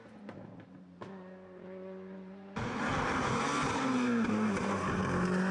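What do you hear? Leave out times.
Peugeot 106 S16's 1.6-litre sixteen-valve four-cylinder engine running hard at high revs, its pitch climbing under acceleration and dropping at gear changes and on lifting for bends, again and again.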